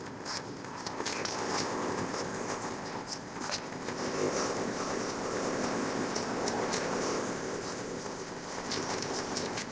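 Aerosol spray paint can fitted with a needle cap, hissing as thin lines are sprayed. It comes in short spurts with light clicks at first, then a longer, steadier spray through the middle, then spurts and clicks again near the end.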